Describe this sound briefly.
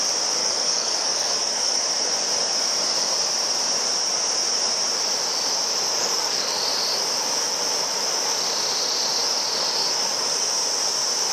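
Dense chorus of insects, a continuous shrill high-pitched ringing with no breaks, over a steady rushing noise.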